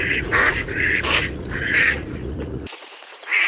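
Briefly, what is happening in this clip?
Mallard ducks quacking.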